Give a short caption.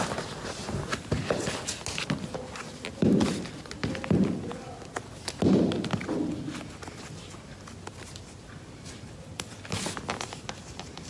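Pointe shoes being handled and put on: several sharp knocks and thuds as the stiff shoes meet the floor, with satin and ribbon rustling while the ribbons are wrapped and tied.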